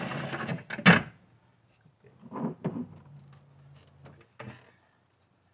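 Scattered light clicks and knocks of a wrench and plastic engine-bay parts being handled, with one sharp click about a second in.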